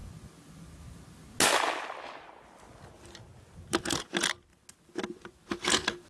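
A single .223 Remington shot from a Bars 4-1 bolt-action rifle about a second in, its report trailing off in a short echo. A few seconds later come two bunches of sharp clicks and knocks.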